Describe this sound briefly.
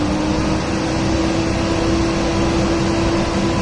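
Gelid PC case fan spinning up.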